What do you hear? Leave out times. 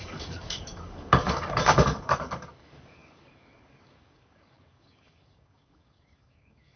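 Washing up at a kitchen sink: dishes and cutlery clinking and knocking.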